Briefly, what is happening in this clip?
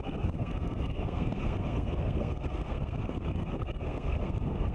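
Wind rushing over the microphone, held out of the window of a moving steam train, with the train's running noise underneath. The noise stays loud and steady throughout.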